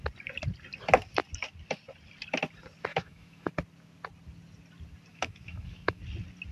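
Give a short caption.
Fishing net being hauled by hand over the wooden side of a boat: irregular sharp clicks and knocks as the net drags across the wood, with light water sloshing.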